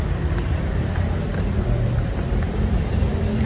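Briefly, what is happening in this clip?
Steady low rumble of motor vehicles in the background, with no distinct events.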